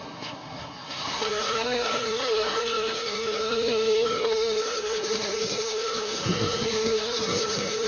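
Electric drive of a 1/14 scale RC truck whining at one steady pitch, starting about a second in, with some light knocks in the second half.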